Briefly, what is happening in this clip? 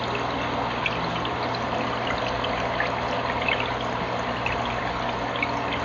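Steady trickle and splash of aquarium water, the kind a filter outflow makes falling into the tank, over a low steady hum, with faint scattered clicks.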